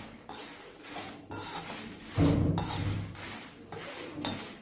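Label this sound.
spoon stirring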